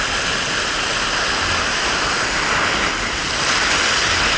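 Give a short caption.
Ocean surf washing and foaming around rocks in a steady wash.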